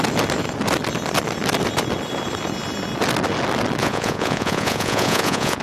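Wind rushing and buffeting on the microphone of a camera moving fast, over the running noise of motorcycles riding along the dirt track.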